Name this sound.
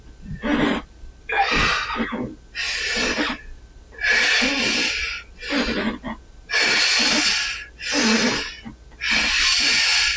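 breathing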